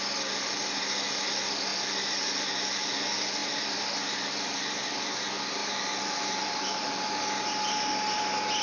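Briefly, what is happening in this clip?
Paper slitter-rewinder running steadily, its motor and rollers giving a continuous whirring hum.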